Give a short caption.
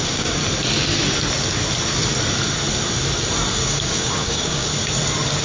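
Gram-flour pakoras deep-frying in hot oil in a wok: a steady sizzle with a few faint crackles.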